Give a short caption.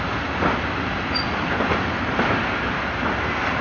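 A freight train of rail tank wagons rolling slowly past, steady wheel-on-rail rumble with regular clickety-clack knocks as the wheelsets cross rail joints.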